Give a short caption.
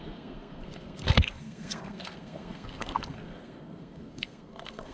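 Small waves lapping at the shoreline.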